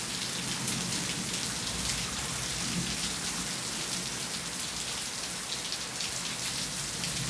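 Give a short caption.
Steady rain falling, with close individual drops splattering.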